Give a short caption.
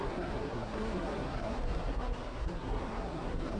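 Ocean surf breaking and washing up over wet sand around the pier pilings, a continuous wash that swells and eases, with wind rumbling on the microphone.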